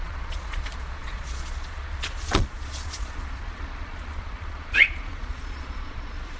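Steady low rumble of outdoor street noise on a phone microphone, with one sharp knock about two seconds in and a short high squeak about four and a half seconds in.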